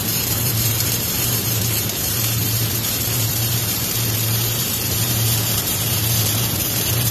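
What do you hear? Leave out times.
Wire-feed (MIG) welding arc on steel burning continuously, a steady crackling hiss.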